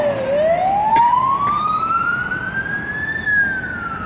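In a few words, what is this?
siren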